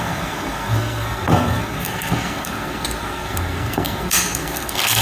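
Hand coffee grinder being handled with a couple of sharp clicks, then, near the end, cranked fast so the beans crunch and rasp through the burrs.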